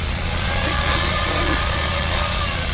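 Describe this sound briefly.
Land Rover Discovery 2's engine running steadily under load as it climbs through deep snow ruts.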